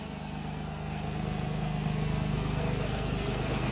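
Ford 3600 tractor's three-cylinder diesel engine running under load while the tractor is driven in third gear to climb onto bricks. It grows louder over about the first two seconds, then holds steady.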